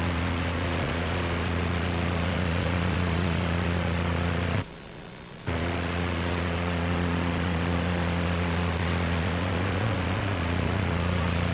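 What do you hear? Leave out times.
Steady electrical mains hum with an even hiss, the empty sound track of a silent old home-movie transfer.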